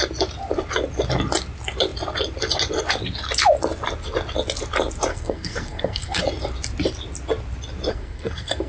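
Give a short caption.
Close-miked chewing of fufu and vegetable soup eaten by hand.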